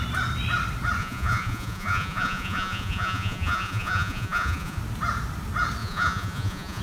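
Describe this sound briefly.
Woodland birds calling over a low steady hum.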